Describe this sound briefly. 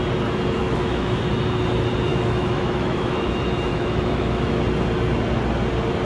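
Osaka Metro 22 series subway train standing at the platform with its equipment running: a steady whirring hum with a couple of steady tones, echoing in the underground station.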